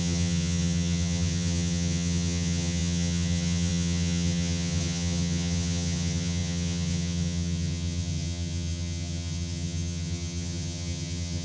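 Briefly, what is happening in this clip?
A Piper Aztec's twin six-cylinder piston engines and propellers droning steadily in cruise, heard from inside the cabin.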